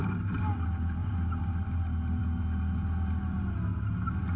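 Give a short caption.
Off-road vehicle engine running steadily while riding a dirt trail.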